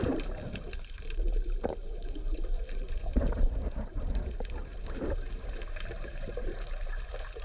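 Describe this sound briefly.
Water sloshing and gurgling around a camera held underwater, heard muffled with a steady low rumble and scattered small splashes, as a freediver swims and dives.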